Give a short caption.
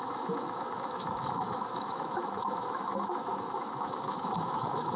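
Underwater sound recorded on a scuba diver's camera: a steady crackling hiss.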